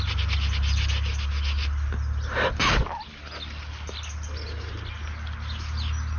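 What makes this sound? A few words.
paper towel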